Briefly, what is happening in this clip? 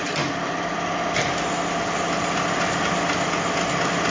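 Hightex GLK700-6040 automatic programmable pattern sewing machine running steadily, stitching a pattern through a panel as its clamp frame is driven under the needle.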